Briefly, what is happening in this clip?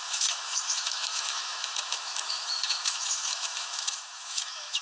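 Small birds giving short high chirps outside.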